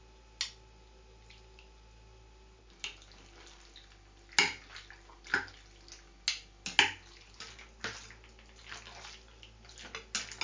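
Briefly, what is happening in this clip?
A metal spoon and chopsticks clinking against a glass bowl while mixing marinade into sliced pork.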